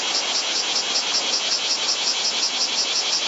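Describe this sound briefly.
A loud chorus of cicadas singing in the trees, a dense high buzzing drone.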